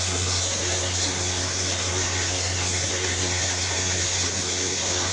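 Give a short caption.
Borewell drilling rig running steadily as it drills, a constant low engine hum under a loud even hiss of water and rock slurry being blown up out of the bore.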